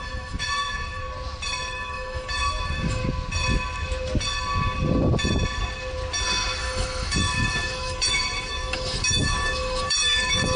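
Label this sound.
locomotive bell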